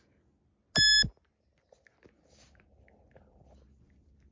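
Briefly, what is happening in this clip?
Two small dogs play-fighting.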